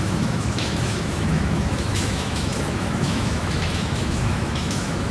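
Steady patter of rain, with brief hissy surges every second or so.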